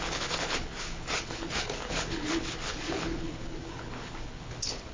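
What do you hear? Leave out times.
Boar-bristle shaving brush (Semogue 610) swirling quickly through tallow shaving soap lather, a rapid wet brushing hiss of bristles.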